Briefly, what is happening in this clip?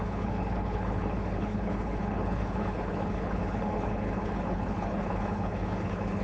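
Streak Shadow microlight's engine heard from the cockpit.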